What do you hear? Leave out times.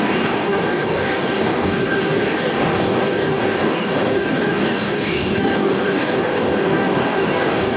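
Tank cars of a long freight train rolling past at close range: a loud, steady rumble of wheels on rail.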